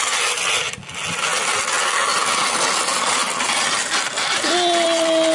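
Hard plastic wheels of a toy dump truck rolling over rough concrete as it is pushed by hand: a steady gritty rattle and rasp. About four and a half seconds in, a long held vocal note starts over it.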